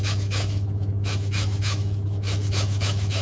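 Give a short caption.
Lemon peel being zested on a Microplane rasp grater.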